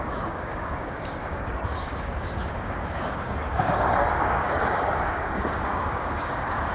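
A small bird singing a quick run of high chirps, then a few more scattered notes, over a steady rushing background that swells about three and a half seconds in.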